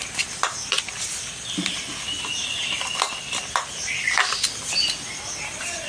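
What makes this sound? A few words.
dough handling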